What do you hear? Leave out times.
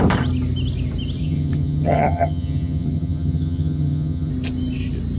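Outdoor lakeside ambience.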